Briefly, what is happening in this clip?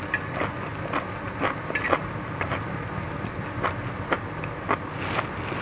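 A person chewing a mouthful of pancit guisado (stir-fried noodles and vegetables) with the mouth closed.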